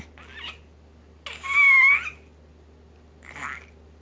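A six-month-old baby's single high-pitched squeal of delight, about one and a half seconds in and lasting under a second, with faint breathy sounds before and after it.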